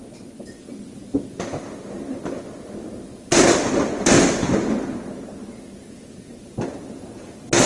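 Fireworks and firecrackers going off: scattered bangs, with three loud ones a little past three and a half seconds in, again under a second later, and near the end, and softer pops between. Each loud bang trails off in a rolling echo.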